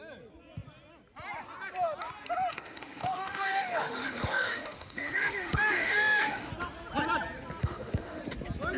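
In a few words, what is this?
football players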